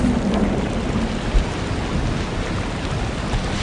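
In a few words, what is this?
wolf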